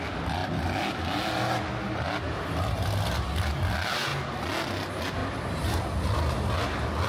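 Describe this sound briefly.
Monster truck engine revving up and down, loud and continuous.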